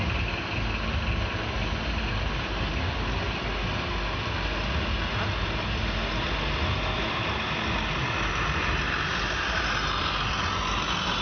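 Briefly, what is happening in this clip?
An RC model truck's sound module plays a diesel truck engine, running steadily and evenly throughout.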